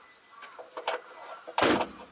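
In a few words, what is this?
hand tools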